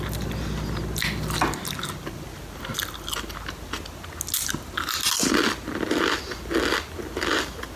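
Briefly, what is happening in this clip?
Close-up eating sounds: moist chewing of a sandwich.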